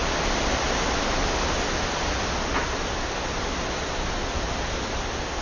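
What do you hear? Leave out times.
Hurricane wind gusting through the trees: a steady, loud rushing noise.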